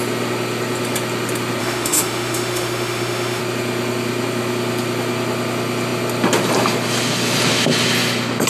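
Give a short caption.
Valve springs, retainers and tools clicking and clinking against a Cummins 855 cast-iron cylinder head during valve reassembly, over a steady low hum. The clicks are sharp and scattered.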